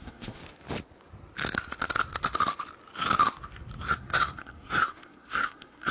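Close-miked chewing of crispy deep-fried chicken batter crust: a run of loud, sharp crunches, about two a second.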